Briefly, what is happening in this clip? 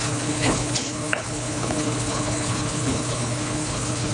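Minced beef sizzling in a nonstick frying pan as it is stirred, with scattered scrapes and knocks of the spoon against the pan.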